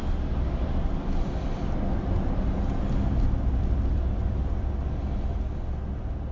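Steady low road rumble heard from inside a car's cabin while it drives at freeway speed: tyre and engine noise with no sudden events.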